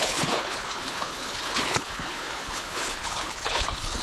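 Water splashing at the shoreline as a small hooked channel catfish is pulled in: a steady wash of water, broken by several short splashes.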